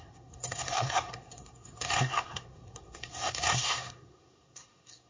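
Chinese cleaver slicing a jalapeño into strips on a wooden cutting board: three slicing strokes, each under a second long, the blade cutting through the pepper and scraping the board.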